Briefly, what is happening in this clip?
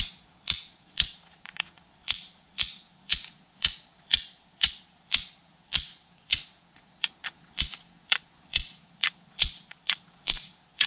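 Carbon-steel fire striker struck repeatedly against a hard stone, flint-and-steel style, to throw sparks.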